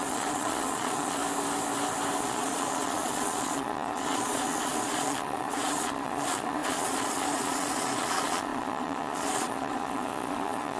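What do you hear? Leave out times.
Airbrush hissing in repeated on-and-off passes as the trigger is worked, spraying light coats of paint onto a masked plastic model part, over a steady machine hum.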